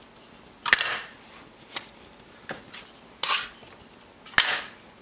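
Hands working soft, tacky bread dough on a tiled counter: a string of sharp sticky smacks and short rustles, spaced irregularly, as the dough is folded, peeled off the tiles and patted.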